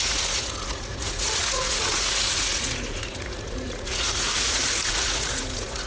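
Disposable plastic gloves crinkling as the hands squeeze lime halves in a metal hand-press lime squeezer, faint, in several stretches of a second or so.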